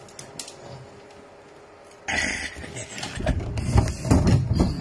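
Phone handling noise: a few faint clicks, then about two seconds in a sudden rustle on the microphone, followed by a run of bumps and rubbing knocks as the phone is moved about.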